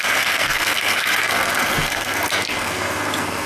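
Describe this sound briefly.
Water poured from a bowl into a hot stainless steel pan of frying marinated pork belly, splashing and sizzling, to start braising the meat.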